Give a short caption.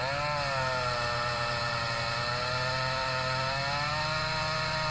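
Gas chainsaw cutting wood.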